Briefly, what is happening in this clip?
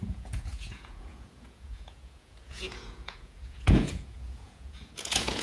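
Hands fitting the switch module and wiring into the plastic housing of a Hilti SID 4-A22 impact driver: scattered plastic clicks, knocks and rustles.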